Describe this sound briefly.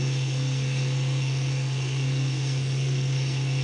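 Car engine running on a chassis dynamometer.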